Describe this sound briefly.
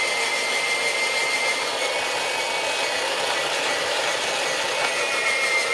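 Presto SaladShooter electric slicer/shredder motor running with a steady high whine while shredding carrots.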